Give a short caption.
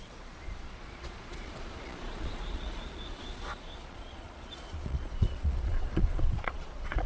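Birds calling in outdoor rural ambience.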